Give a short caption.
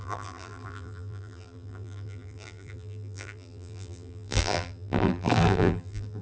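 Hot water poured into a double-walled glass mug over a tea bag and milk, a faint filling sound.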